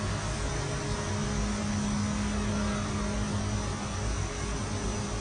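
A steady low hum holding one pitch, over a constant hiss and a low rumble.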